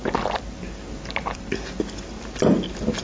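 Close-miked mouth sounds of eating: a sip from a mug, then soft, sticky chewing and lip smacks on cotton candy, with one louder thump a little after two seconds in.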